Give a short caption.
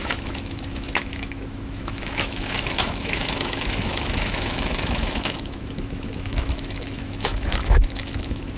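A cat batting and knocking a plastic toy on carpet.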